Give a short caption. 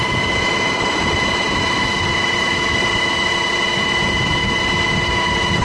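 Cabin noise of a UH-60 Black Hawk helicopter in flight: a steady high whine over a deep rotor and wind rumble.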